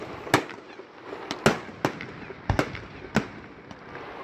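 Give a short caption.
Aerial fireworks display.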